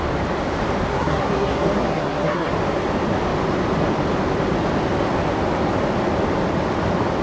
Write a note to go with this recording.
Waves, On the coast, Zoom H2n MS +XY